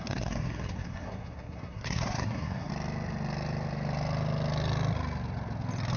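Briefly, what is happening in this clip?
Coot ATV's small engine running steadily as the machine drives over the forest floor, its note rising and falling with the throttle.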